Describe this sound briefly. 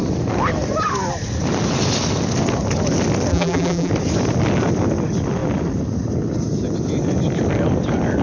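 Wind buffeting the microphone of a rider moving at speed on an electric unicycle.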